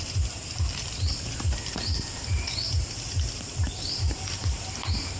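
Outdoor ambience among trees: a steady low thump repeating about twice a second, with faint high bird chirps that slide downward and a few sharp clicks, the loudest about four and a half seconds in.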